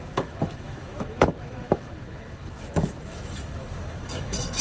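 Heavy knife chopping through mackerel tuna on a wooden block: about six sharp chops, five in quick succession in the first two seconds and one more at about three seconds, over a steady low background rumble.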